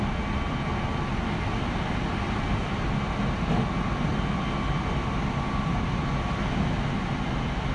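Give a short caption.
Meitetsu 3100 series electric train with Toshiba IGBT inverter drive, heard from inside the car running at a steady speed between stations. A continuous rumble of wheels on rail with a few faint steady tones and no rise or fall in pitch.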